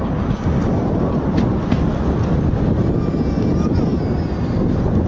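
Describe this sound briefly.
Sóller tram's wooden carriage running along the rails: a steady rumble with a few sharp clicks, mixed with wind buffeting the microphone.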